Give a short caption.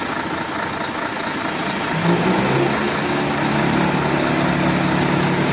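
Boom truck's engine running steadily at idle.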